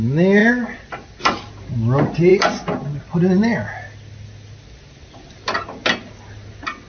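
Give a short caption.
Irregular metal clinks, clicks and knocks of hand tools and steering-rod parts being handled and fitted to the front steering linkage of a riding mower.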